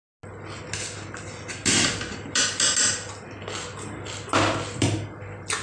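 A small stainless steel bowl clinking and knocking against a dinner plate as chicken keema is tipped out of it: about seven sharp knocks with a short ringing tail, the loudest about one and a half seconds in.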